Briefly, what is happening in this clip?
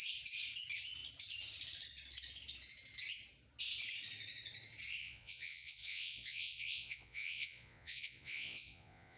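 Caged lovebirds chattering: dense, shrill chirping in stretches broken by short pauses.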